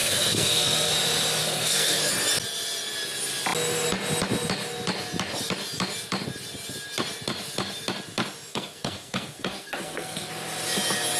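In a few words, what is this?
power tool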